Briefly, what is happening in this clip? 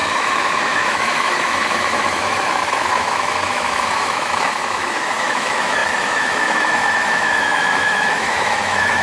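Scotts 24-volt cordless electric chainsaw with a 12-inch Oregon bar and chain cutting through a 9-inch oak log, its motor whine holding steady under load without struggling.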